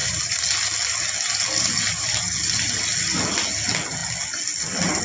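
Chopped onions and cumin seeds sizzling in hot oil in a steel kadhai as they are stirred with a wooden spatula: a steady hiss.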